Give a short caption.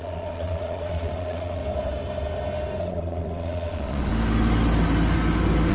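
Kubota B2601 compact tractor's three-cylinder diesel engine running steadily under load while plowing snow.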